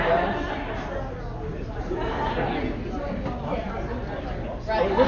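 Several people chatting in a large, echoing room, overlapping voices with no one voice standing out, growing louder about four and a half seconds in.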